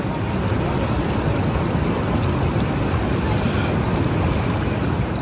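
River water rushing steadily over a rocky bed.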